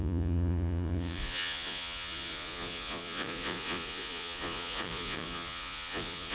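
A steady low hum, then a series of irregular sharp metallic clicks as a drill press chuck key is turned in the chuck's gear teeth to tighten a twist drill bit.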